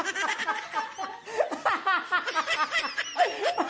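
People laughing, in many short pulses one after another.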